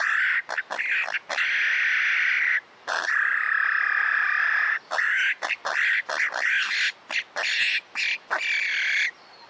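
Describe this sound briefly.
Lyrebird singing a loud medley of its calls.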